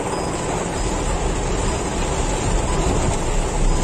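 Heavy rain falling on a car's roof and windscreen, heard from inside the cabin, over the low rumble of the car moving slowly along a flooded road; the rumble grows about a second in.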